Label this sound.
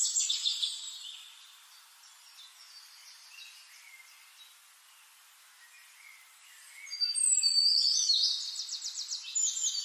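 bird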